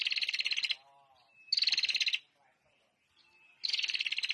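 Female prenjak (prinia) giving its 'ngetir' call: three rapid, fast-pulsed trills, each under a second long, with short pauses between them.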